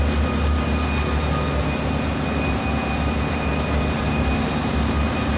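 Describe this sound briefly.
Trailer concrete pump and the transit mixer truck feeding its hopper, running steadily: a deep diesel rumble with a thin, steady whine above it.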